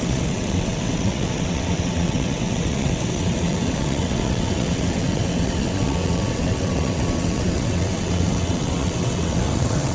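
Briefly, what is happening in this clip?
Steady jet-aircraft noise around a parked Boeing 777-300ER waiting for pushback: a constant whine with a low rumble beneath it and a few faint high tones, unchanging throughout.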